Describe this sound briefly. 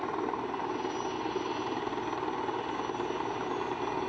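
Sikorsky S-64 Skycrane heavy-lift helicopter hovering with a steel tower section slung beneath it.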